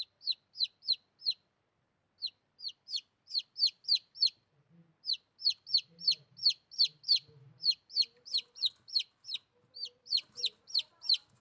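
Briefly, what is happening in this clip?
Newly hatched chicken chick peeping.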